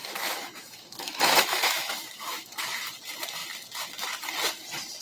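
Irregular crinkling and rustling, as of something being handled close to the microphone, with a louder rustle about one and a half seconds in.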